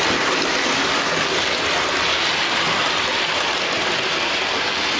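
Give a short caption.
Hornby model trains running on a small layout: a steady whirring, rattling hiss of the electric motors and of the wheels running on the rails, with a faint low hum.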